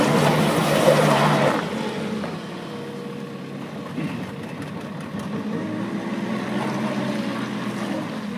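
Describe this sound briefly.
Schäffer 2445 Nordic HD compact wheel loader's diesel engine running, its pitch rising and falling as the hydraulics work a screening bucket.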